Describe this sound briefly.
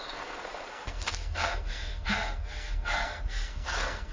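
A forest stream running steadily.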